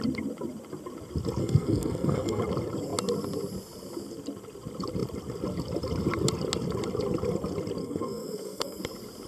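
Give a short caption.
Underwater bubbling and gurgling water, rising and falling in level in slow swells, with scattered faint clicks.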